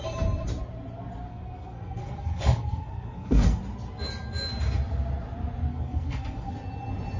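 Semboku 9300 series electric train pulling away, its traction motor whine rising slowly in pitch over a steady running rumble. Two heavy knocks from the wheels on the track come about two and a half and three and a half seconds in.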